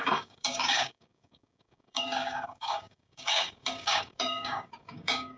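Metal spatula scraping and knocking against a stainless-steel kadai as a thick curry is stirred: a string of short strokes, each leaving the pan ringing briefly, with a pause of about a second between the first few and the rest.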